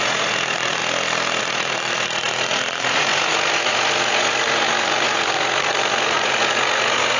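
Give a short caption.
ATV engine running under load as the quad climbs a snowy slope, its pitch rising and falling with the throttle.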